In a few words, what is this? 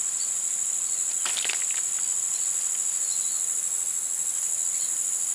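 insects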